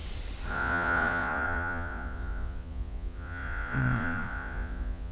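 A person breathing heavily: two long, noisy breaths, one about half a second in and one about three seconds in, the second with a short voiced catch in it.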